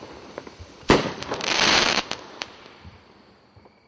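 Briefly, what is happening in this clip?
Consumer fireworks going off. A shot launches with a loud hiss.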